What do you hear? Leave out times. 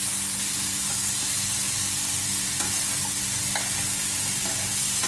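Vegetables and halved boiled eggs sizzling in a frying pan, stirred with a metal utensil that scrapes the pan, with a few sharp clicks of utensil on pan. A steady low hum runs underneath.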